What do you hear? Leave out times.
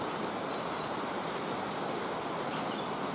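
Woodland ambience.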